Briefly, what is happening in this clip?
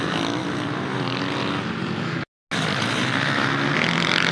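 Several off-road racing dirt bikes revving as they ride the track, their engine notes rising and falling and overlapping.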